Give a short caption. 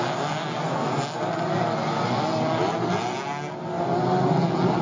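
A pack of 125 cc two-stroke underbone racing motorcycles revving hard, many engines rising and falling in pitch together as they brake and accelerate through corners.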